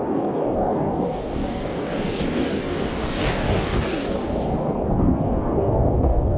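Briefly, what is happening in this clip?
Whitewater rushing and splashing around a kayak running a rapid, with wind buffeting the microphone.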